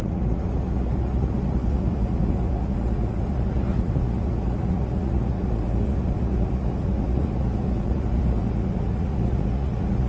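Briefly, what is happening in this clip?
MAN Lion's City A20 NL city bus under way, heard from inside the passenger cabin: the rear-mounted diesel engine drones steadily at an even speed over tyre and road noise.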